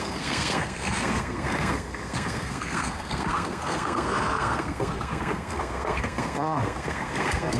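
Footsteps and walking sticks of a group of hikers on a forest trail, a run of irregular knocks and scuffs, with wind noise on the microphone. A person's voice is heard briefly about six and a half seconds in.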